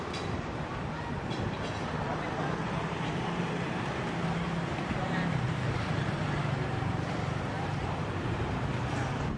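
Busy street ambience: steady traffic noise with a low engine hum and background voices.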